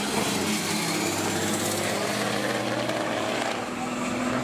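Diesel semi-truck engine running flat out as the truck accelerates in a drag race, hauling a loaded flatbed trailer; loud and steady.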